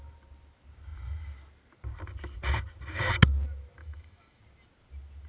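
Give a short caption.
Wind gusting on an outdoor camera microphone in irregular low rumbles, with a few sharp knocks.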